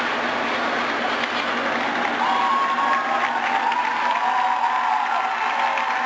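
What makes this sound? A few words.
horn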